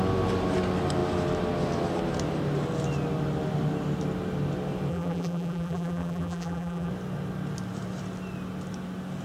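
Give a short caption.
Federal Signal 2001-DC electromechanical siren winding down after its test.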